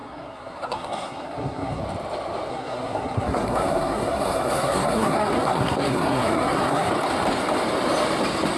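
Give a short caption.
Tsugaru-21 diesel railcar of the Tsugaru Railway passing close by: engine and wheels clacking over the rail joints.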